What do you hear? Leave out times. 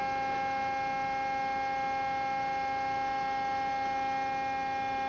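Steady, loud machine hum with several even pitched tones, unchanging while the robot arm moves.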